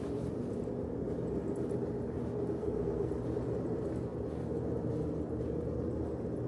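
Steady low hum with a few faint, irregular ticks, typical of a building's ventilation heard while walking down a hallway.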